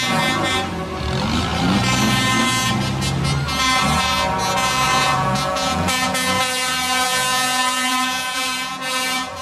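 Air horns on passing lorries sounding in long held notes, several tones together. Underneath, in the first half, the low rumble of the lorries' diesel engines rises and falls as they pass, then fades.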